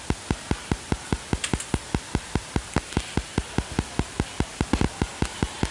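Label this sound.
clicking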